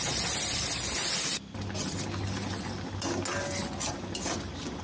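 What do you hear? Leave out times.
Tomato paste sizzling in hot oil in a steel kadhai, stirred and scraped with a steel spatula.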